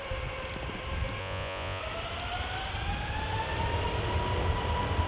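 Airbus A380's four turbofan engines spooling up for takeoff thrust: a whine that rises steadily in pitch over a low rumble.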